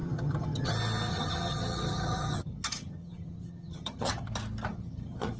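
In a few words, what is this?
cordless drill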